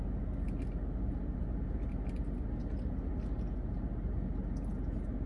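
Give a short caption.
Steady low rumble of a running car heard inside its cabin, with a few faint clicks of someone chewing a soft cookie.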